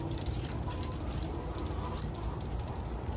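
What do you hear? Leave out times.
Leaf rake tines scratching along a pig's bristly back: a soft, crackly rasping, over a steady low rumble.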